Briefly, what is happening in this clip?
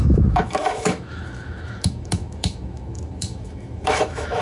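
Plastic parts of a Transformers Cutthroat action figure clicking and knocking as they are handled and pegged together.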